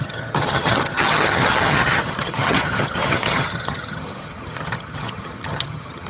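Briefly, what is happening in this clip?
Paper rustling and crinkling from close handling, with scattered light clicks and knocks.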